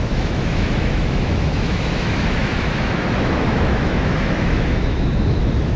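Wind buffeting the microphone with a steady low rumble, over the hiss of surf washing among shoreline rocks; the wash of the water swells about halfway through.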